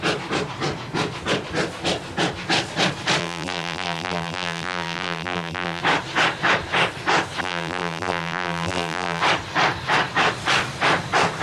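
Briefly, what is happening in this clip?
Saddle-tank steam locomotive hauling a train of hopper wagons.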